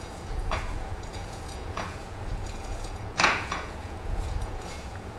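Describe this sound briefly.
Hand mixing dry shredded samosa-sheet strips with cornflour on a ceramic plate: the strips rustle softly, and the plate clicks and knocks now and then, about a dozen times at irregular intervals.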